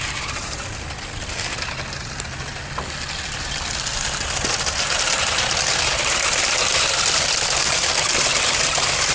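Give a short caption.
Battery-powered RC rock crawler driving over gritty asphalt: electric motor and gearbox whirring with the tyres grinding on the grit.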